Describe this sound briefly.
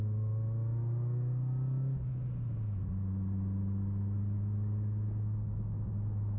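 Built Mitsubishi Lancer Evolution VIII's turbocharged 2.0-litre four-cylinder heard from inside the cabin while driving.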